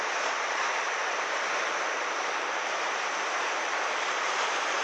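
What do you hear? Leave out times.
Surf on a sand beach.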